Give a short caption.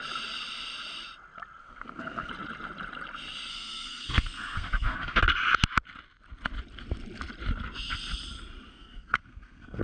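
Scuba regulator breathing heard underwater.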